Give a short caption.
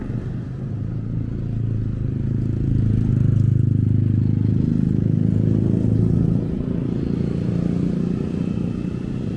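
Street traffic.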